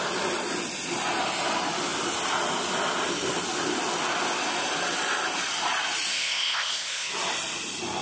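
Pressure washer spraying a jet of water: a loud, steady hiss that cuts off suddenly near the end.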